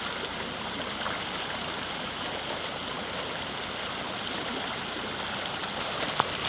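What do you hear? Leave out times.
Small stream flowing, a steady rush of water.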